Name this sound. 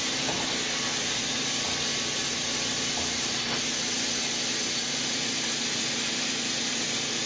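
machining center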